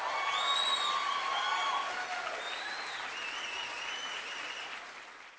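A crowd applauding, swelling in at once and fading out near the end.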